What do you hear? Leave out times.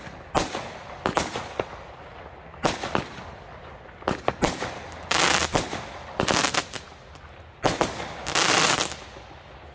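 Comet 'Space Robot' 20 mm consumer fireworks battery firing shot after shot.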